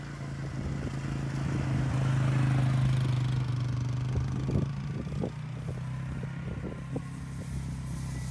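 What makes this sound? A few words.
ATV engine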